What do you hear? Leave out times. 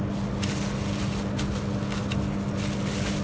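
Bubble wrap crinkling and rustling in irregular crackles as motor faders are unwrapped by hand, over a steady low hum.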